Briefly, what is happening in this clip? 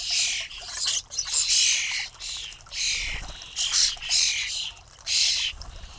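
European starling fledglings calling over and over with harsh, scratchy begging calls, several coming in quick succession and overlapping.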